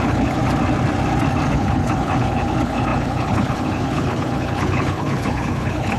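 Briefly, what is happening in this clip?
John Deere 5050E tractor's three-cylinder diesel engine running steadily under load while pulling a cassava planter, with scattered light clicks and rattles from the planter working through the soil.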